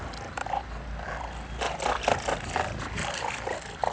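Muddy, soapy water sloshing and splashing in a plastic bucket as a plastic toy rifle is scrubbed in it by hand, in many short, irregular splashes.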